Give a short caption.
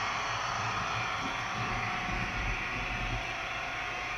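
Steady running noise of O gauge model diesel locomotives on the layout.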